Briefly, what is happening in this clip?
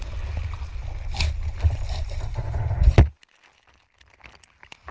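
An action camera fixed to a driftwood stick is jostled and dragged through sand and shallow surf. Wind buffets the microphone and the mount knocks repeatedly, while seawater sloshes and splashes over the camera.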